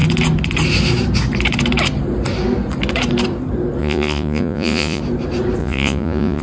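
Cat chattering: repeated short bursts of rapid clicking, about one or two a second.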